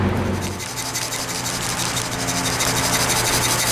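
Small brassica microgreen seeds rattling inside a plastic shaker as it is gently shaken to broadcast them over a seeding tray, a fast, even, scratchy rattle.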